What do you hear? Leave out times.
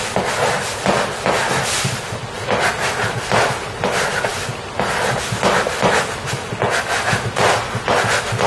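Chalk writing on a chalkboard: irregular sharp taps as the chalk strikes the board, with scratchy rubbing between strokes.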